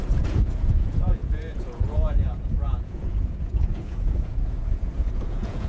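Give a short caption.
Wind buffeting the microphone.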